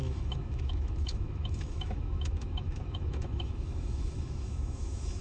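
Car cabin sound while driving slowly: a steady low engine and road rumble, with an even ticking of about three ticks a second from the turn signal.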